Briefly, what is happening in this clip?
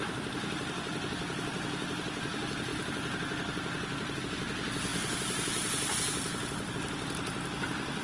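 JCB 3DX backhoe loader's diesel engine running steadily under load as the backhoe arm digs soil.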